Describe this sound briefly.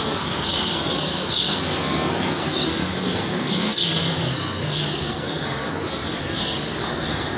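Birds chirping.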